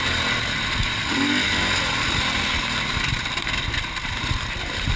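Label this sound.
motorcycle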